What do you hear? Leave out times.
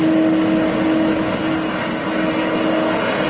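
Airbus A320 jet engines at low taxi thrust as the airliner taxis past.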